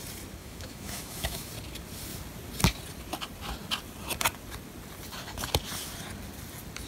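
Paper hang tags and laminated card bookmarks handled on a table: faint rustling with a few light clicks, the sharpest about two and a half seconds in and again about five and a half seconds in.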